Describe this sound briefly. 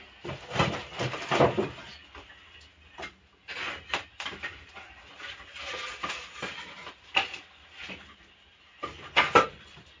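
Split firewood knocking and clattering as logs are loaded into the firebox of a wood-fired banya stove, with clanks of the stove's metal firebox door. The knocks come in irregular clusters.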